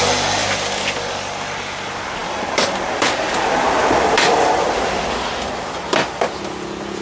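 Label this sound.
plastic fairing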